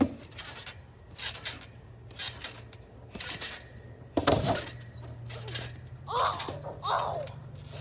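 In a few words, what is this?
trampoline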